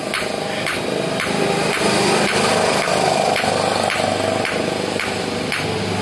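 Blacksmith's hand hammer striking a hot sickle blade on an anvil, steady evenly spaced blows about two a second.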